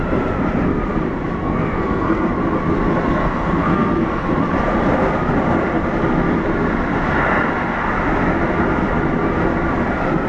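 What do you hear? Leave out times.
JR Hokkaido 711 series AC electric multiple unit running at speed, heard from the front of the train.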